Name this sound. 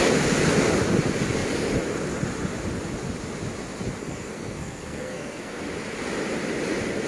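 ocean waves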